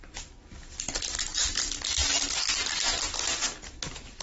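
Foil wrapper of a Topps Chrome baseball card pack being torn open and crinkled by hand. The crinkling starts about a second in and lasts a couple of seconds.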